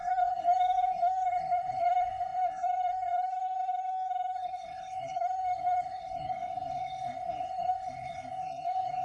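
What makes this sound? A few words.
siren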